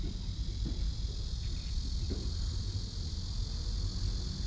Hsing Tian Kong, Beitou - in front of the temple
in front of the temple Sony PCM D50 + Soundman OKM II